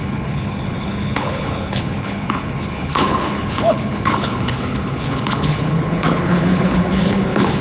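Tennis ball being struck by rackets and bouncing on a hard court: a handful of sharp pops roughly a second apart, starting about halfway through, the first the loudest, over a steady low hum.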